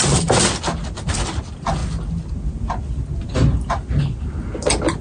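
Handling noise from a small leather-trimmed handbag: a burst of rustling in the first second and a half, then scattered light clicks and knocks as it is picked up and lifted by its top handle.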